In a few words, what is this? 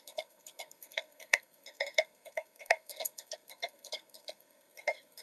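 remote control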